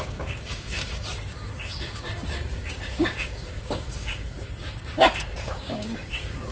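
Young puppies giving a few short whimpers, with one louder yelp about four and a half seconds in, as they jostle under their mother to nurse.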